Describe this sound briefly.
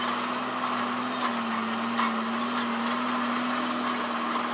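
Komatsu D31P crawler bulldozer's diesel engine running under load as it pushes rocky soil.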